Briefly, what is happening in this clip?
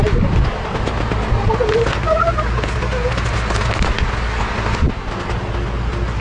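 Handling noise from laying a vinyl sticker onto a Sintra (PVC foam) board: a cloth rubbing the vinyl flat and the backing paper rustling, with a few sharp crinkles. A steady low hum runs underneath.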